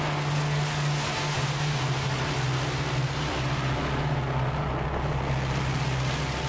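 A dense, harsh wall of noise from an experimental noise/drone track, over a low droning bass note that steps down in pitch about a second in.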